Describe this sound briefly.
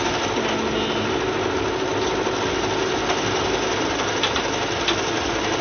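Commercial multi-needle embroidery machines stitching: a steady mechanical running sound with a few short ticks.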